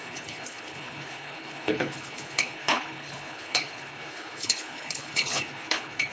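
Steel spatula stirring a watery curry in a pressure cooker, clinking and scraping against the pot: a run of sharp clicks that starts about one and a half seconds in and gets busier towards the end, over a low steady hum.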